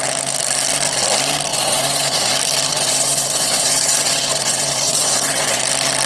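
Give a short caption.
Supercharged pulling-truck engine idling steadily, with no revving.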